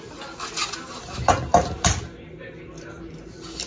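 Three sharp knocks against a stainless steel mixing bowl in quick succession, about one and a half seconds in, like an egg being tapped on the bowl's rim to crack it.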